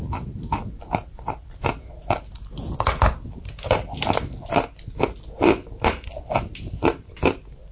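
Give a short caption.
Close-up biting and chewing of dry, powdery white mineral lumps: a dense, uneven run of sharp dry crunches.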